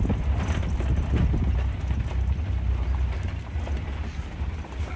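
Wind buffeting the microphone in a steady low rumble, with light crunching steps on a loose gravel track.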